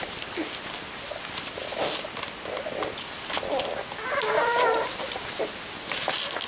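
Eight-day-old Rhodesian Ridgeback puppies nursing: soft suckling clicks and small grunting squeaks, with one longer wavering whimper from a puppy about three and a half seconds in.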